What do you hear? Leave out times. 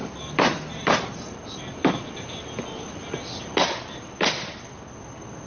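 Wooden shipping pallets being stomped, knocked and broken apart: a series of sharp wooden cracks and knocks in irregular clusters.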